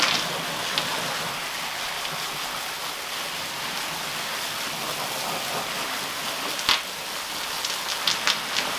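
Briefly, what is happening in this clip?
Garden hose spray nozzle spraying water onto heaps of harvested lettuce and the wet concrete floor, a steady rushing spatter as the soil is rinsed off.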